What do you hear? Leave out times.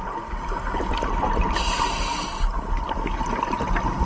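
Scuba diver breathing through a regulator underwater.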